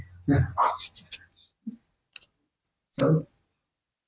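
A man's voice close to the microphone in a few brief, broken snatches, with some sharp clicks between them.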